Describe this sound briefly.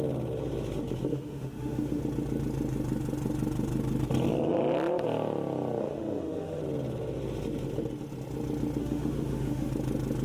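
Subaru WRX STI's turbocharged flat-four started through an AWE Touring exhaust: the starter cranks briefly.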